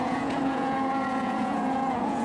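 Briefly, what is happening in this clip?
Several IndyCars' 2.2-litre twin-turbo V6 engines running hard, their overlapping notes sliding down and back up as the cars slow, shift and accelerate past through the bends.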